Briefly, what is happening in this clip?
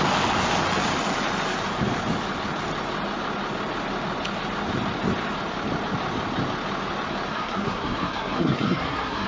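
Chevrolet Silverado pickup's 5.3-litre V8 idling steadily.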